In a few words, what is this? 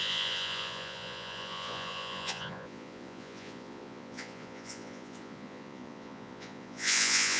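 pouring water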